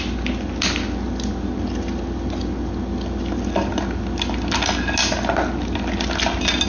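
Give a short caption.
Ice cubes clinking and shifting in a mixing bowl as a cat licks and noses at them: scattered sharp clicks and small clatters.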